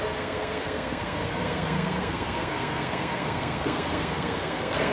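Badminton racket strikes on a shuttlecock in a doubles rally over steady background noise: faint clicks in the middle and one sharp, loud smack a little before the end.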